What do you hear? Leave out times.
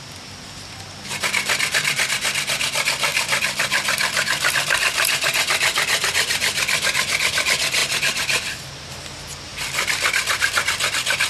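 Hand drill for friction fire: a wooden spindle spun back and forth between the palms, grinding in a wooden hearth board to work up an ember.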